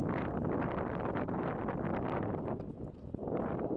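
Wind buffeting the camera's microphone while riding a bicycle, a loud, uneven rush that carries on through the whole stretch and eases a little near the end.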